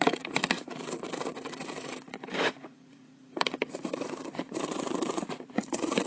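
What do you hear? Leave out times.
Small wire brush scrubbing layers of old paint off a die-cast metal toy truck part: quick, irregular scratching strokes.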